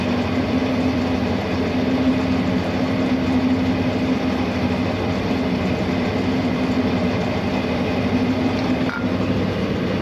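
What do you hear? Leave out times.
Diesel pump test bench running with a steady hum, turning a rebuilt Toyota 2KD Denso common-rail high-pressure fuel pump on a bench test.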